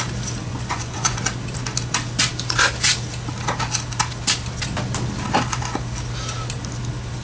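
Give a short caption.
Hand chisel paring into stained poplar: faint, scattered scraping and clicking of the blade against the wood.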